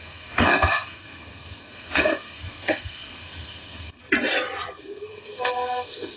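Spatula knocking and scraping against a wok while tossing noodles: about six short sharp clicks at uneven gaps, with quiet in between.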